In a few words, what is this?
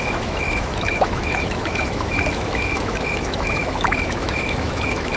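water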